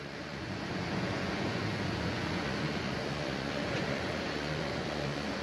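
Semi truck's diesel engine running steadily with a low hum as the truck creeps forward, heard from inside the cab.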